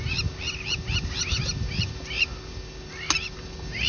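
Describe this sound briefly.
Birds calling.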